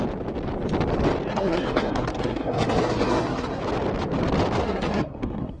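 Wind blowing across a small handheld camera's microphone: a loud, steady rush of noise that eases briefly near the end.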